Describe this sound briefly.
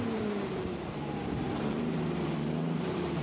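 1975 Kenworth W900's Cummins 335 six-cylinder turbo diesel idling steadily.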